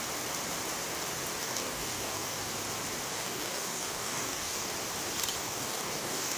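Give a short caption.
Heavy rain pouring onto pavement as a steady hiss.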